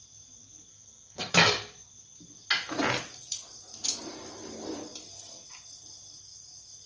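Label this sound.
wok utensils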